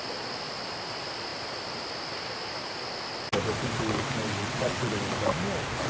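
Crickets calling in a steady, continuous high trill over a background hiss. It cuts off suddenly with a click about three and a half seconds in, giving way to hiss and faint voices.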